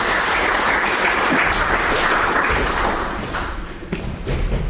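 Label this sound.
audience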